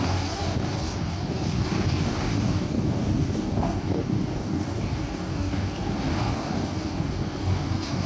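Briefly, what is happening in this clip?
Caterpillar hydraulic excavator's diesel engine running steadily under load as it demolishes a building, with scattered crashes and clatter of falling concrete and metal debris.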